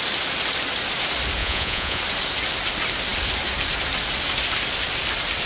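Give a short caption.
Steady rain falling on a roof and running off its wooden edge, a continuous even hiss with no break.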